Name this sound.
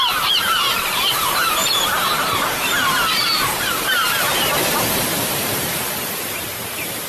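birds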